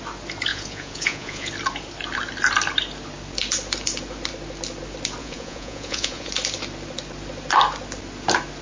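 Soft splashes and small clicks of liquid and a saucepan being handled, then two louder plops close together near the end as pieces of milk chocolate drop into the milk in the pan.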